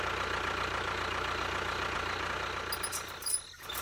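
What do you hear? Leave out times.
A small motor on a miniature DIY tractor or bulldozer running steadily.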